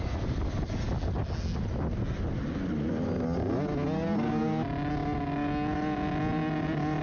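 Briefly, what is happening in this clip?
Small two-stroke youth motocross bike engine being ridden hard on a dirt track. The pitch climbs and drops again and again as the throttle is opened and shut through shifts, corners and jumps.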